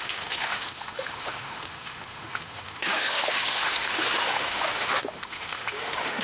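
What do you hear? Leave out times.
Hands splashing and sloshing in shallow water among rocks, in several separate bursts.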